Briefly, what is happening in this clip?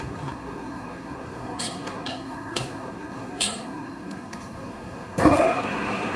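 A rotary phase converter hums steadily while steel tool holders click and clink into a lathe's quick-change toolpost.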